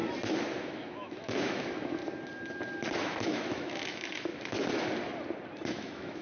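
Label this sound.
fireworks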